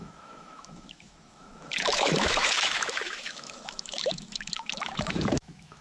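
Water splashing as a hooked bass is scooped up in a landing net beside a kayak and lifted out, water streaming off the net. It starts suddenly about one and a half seconds in and stops abruptly near the end.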